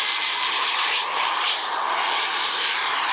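Radio-controlled model jet's turbine engine at high power, a loud steady rushing roar with a faint high whistle, as the jet makes its takeoff run and climbs away.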